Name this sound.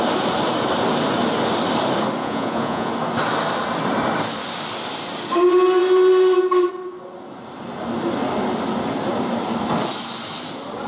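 steam locomotive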